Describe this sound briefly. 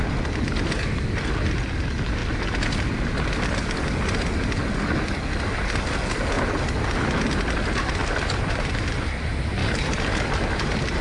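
Wind buffeting the microphone over the steady noise of a mountain bike's tyres rolling fast down a dirt trail, with occasional knocks from the bike over bumps.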